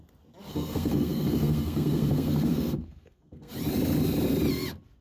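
Makita cordless impact driver running a screw into the kayak's plastic hull in two long runs, the second starting just under a second after the first stops, with a falling pitch as the second run winds down. The screws are pulling the rod holder's flange down tight onto the deck.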